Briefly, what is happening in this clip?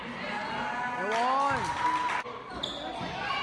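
Basketball dribbled and bouncing on a hardwood gym floor, with players and spectators calling out, all echoing in a large hall.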